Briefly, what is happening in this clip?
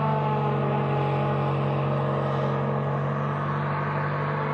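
Motorboat engine running at high speed across the river, a continuous loud drone whose pitch drifts slowly down and back up.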